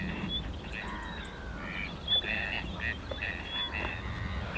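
Waterfowl calling across a lake: a string of short, repeated honking and quacking calls from several birds, over the steady low rumble of distant road traffic.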